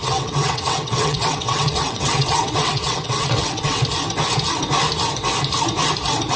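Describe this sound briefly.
Hacksaw with a sharp blade cutting through a bicycle steerer tube clamped in a steerer-tube cutting guide, in steady back-and-forth strokes.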